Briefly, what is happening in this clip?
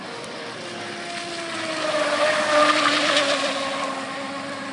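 Homemade plywood RC hydroplane boat running on the water, its 3180 KV brushless motor and hard-shaft drive giving a high whine whose pitch rises and falls.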